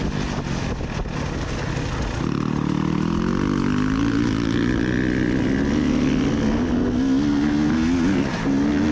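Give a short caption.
Onboard sound of a 300 cc two-stroke enduro motorcycle being ridden hard: the engine revs climb and drop back over and over as the throttle is opened and closed through the corners.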